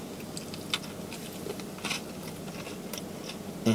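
A person chewing a mouthful of shrimp taco: faint, scattered wet mouth clicks over a low steady hum. A short voiced sound comes near the end.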